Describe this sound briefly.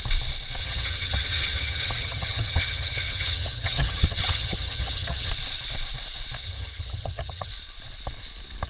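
Skis hissing over packed snow on a downhill run, with wind rumbling on the camera microphone.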